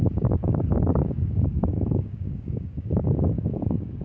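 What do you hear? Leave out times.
Wind buffeting the microphone.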